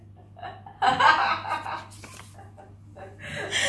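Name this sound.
laughter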